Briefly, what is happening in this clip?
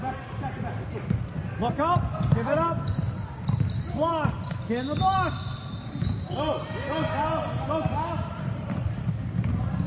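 Basketball game in a big gym: the ball bouncing on the hardwood floor, sneakers squeaking, and players and spectators calling out, all echoing in the hall.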